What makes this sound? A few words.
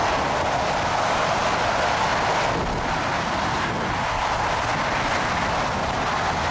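jet engine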